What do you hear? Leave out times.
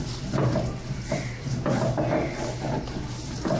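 A slaughtered chicken's skin, feathers still attached, being torn off the carcass by hand: a few short tearing sounds.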